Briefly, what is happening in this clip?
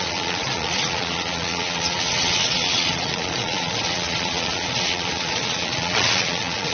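Conduit-pipe belling machine running.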